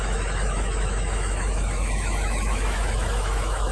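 BMW M5 F90's twin-turbo V8 idling, heard close up from the engine bay as a steady, even hum with a strong low drone.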